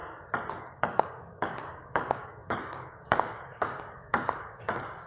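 Table tennis ball ticking back and forth in a short-game rally, alternating bounces on the table with hits off rubber-covered rackets. There is a sharp tick roughly every half second.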